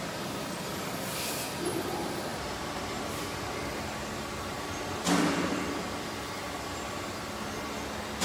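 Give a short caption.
Steady machinery noise of a casting workshop.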